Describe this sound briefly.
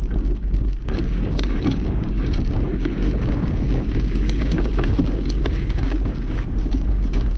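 A mountain bike ridden over rough trail, heard from a camera on the rider or bike: wind rumbles on the microphone while the bike rattles and knocks over the ground.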